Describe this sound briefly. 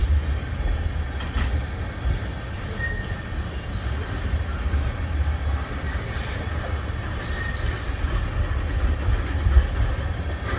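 Freight train of tank cars rolling past: a steady low rumble of steel wheels on rail.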